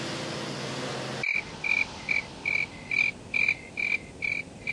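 A cricket chirping at night, a short high chirp repeating very evenly about two and a half times a second, faint. It starts about one and a half seconds in, when a faint low hum cuts off.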